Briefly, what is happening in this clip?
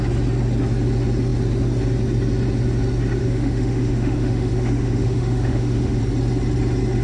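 Combine harvester running steadily while picking up and threshing a swathed crop, heard from inside the cab: an even, unchanging low drone.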